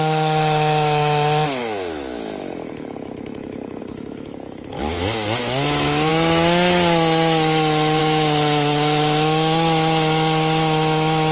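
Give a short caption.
Stihl 038-clone two-stroke chainsaw running at full throttle while ripping lengthwise through dry, tough timber.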